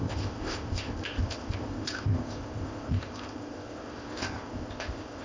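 Eating sounds at a table: scattered wet, squishy noises and light clicks of chopsticks and a spoon against bowls and takeout containers. A single soft knock comes a little over two and a half seconds in.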